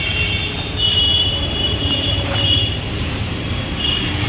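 Street traffic: a steady low rumble of passing vehicles, with a high thin tone sounding on and off over it.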